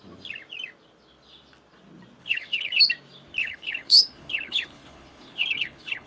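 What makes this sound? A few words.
budgerigar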